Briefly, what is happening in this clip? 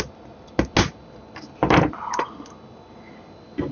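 Irregular small clicks, taps and knocks of hands handling an opened iPod Color's metal back case, battery and pry tool on a wooden bench during a battery swap. A few sharper knocks stand out.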